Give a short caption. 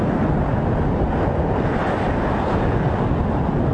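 Rushing air over a body-mounted camera's microphone during a base jump flight: a steady, loud wind roar throughout.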